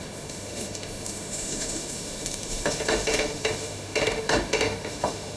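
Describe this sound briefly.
Diced chorizo, butter and olive oil sizzling quietly in a stainless steel roasting tray on the hob, the sizzle building as the fat heats.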